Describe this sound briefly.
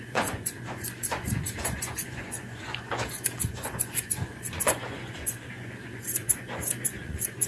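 Grooming shears snipping through a standard poodle's coat.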